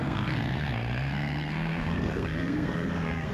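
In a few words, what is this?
motocross bike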